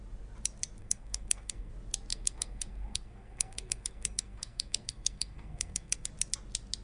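Two loose clicky mechanical key switches, hybrids fitted with a click jacket, pressed and released by fingers in turn. They give a run of sharp clicks, several a second, starting about half a second in.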